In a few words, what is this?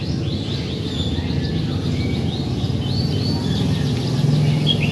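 birds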